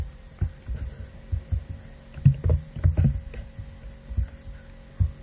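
Muffled, irregular taps of typing on a computer keyboard, heard mostly as dull low thuds.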